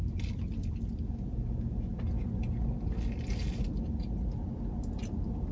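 A person chewing a mouthful of chicken tender with the mouth closed: faint, soft chewing and small mouth clicks over a low steady hum. The bite is tough and gristly, full of cartilage.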